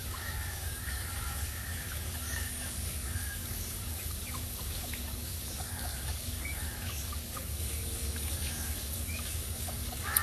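Birds calling a few times, faintly at first, then two calls close together near the end, over a steady low rumble.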